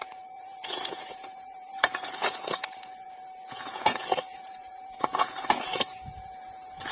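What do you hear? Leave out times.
A metal detector's audio tone sounds throughout.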